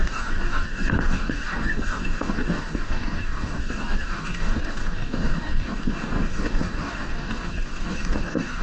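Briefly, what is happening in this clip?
Spinning reel being cranked to retrieve line, its handle and gears giving a dense, irregular run of clicks and ticks.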